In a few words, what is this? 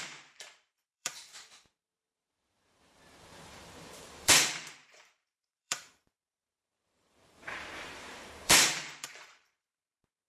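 rifle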